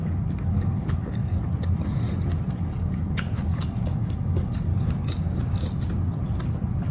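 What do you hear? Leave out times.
Close-up eating sounds of a person chewing mouthfuls of mapo tofu.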